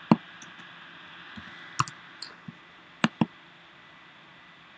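A handful of sharp computer keyboard and mouse clicks, scattered over the first three and a half seconds, over faint hiss: keys tapped to fix a typo in a search box, then the Search button clicked.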